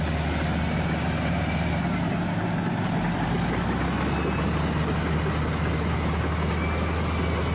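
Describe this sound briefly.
Six-rotor drone's motors and propellers running steadily: a constant low hum with faint, slowly wavering whines above it.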